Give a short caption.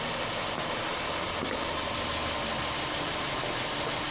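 Subaru Impreza 1.5i-L's 1.5-litre flat-four (boxer) engine idling steadily with the bonnet open.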